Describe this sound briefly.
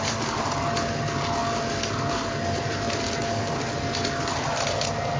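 Toro Ultra electric blower vac in vacuum mode, its motor running with a steady whine while it sucks up leaves, with frequent crackles and sharp clicks as leaves and sticks are drawn through and shredded.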